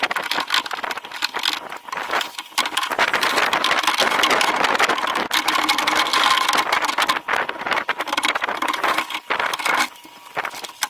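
Rapid clicking, knocking and rattling of hand tools and metal parts as a door lock latch is worked loose and pulled out of a van door.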